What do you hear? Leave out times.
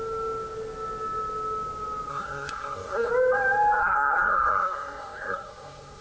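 A recording of Mexican wolves howling, played back.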